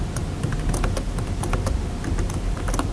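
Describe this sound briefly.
Typing on a computer keyboard: a run of quick, irregular key clicks as a line of code is entered.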